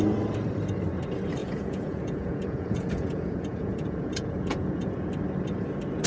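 Perodua car's engine and tyre noise heard from inside the cabin while driving at an even pace, a steady low hum with a few faint light clicks.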